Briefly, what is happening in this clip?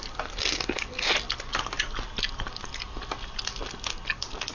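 Close-miked eating sounds: cooked prawn shells crackling and snapping as they are peeled by hand, mixed with lip and mouth sounds of sucking and chewing the tender prawn meat. The clicks come irregularly, some sharp and sudden.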